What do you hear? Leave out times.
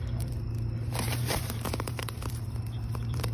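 Molten aluminum pouring into a fire ant mound, crackling and popping as the hot metal meets the soil.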